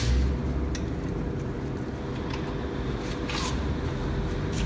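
A few sharp metallic clicks and light clinks as hand tools and bolts are handled on a steel lift table. The loudest is a double click at the start, then single clicks spaced over a few seconds, over a faint steady hum.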